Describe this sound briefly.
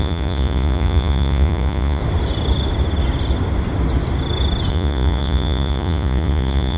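Insects calling in a steady pulsing trill.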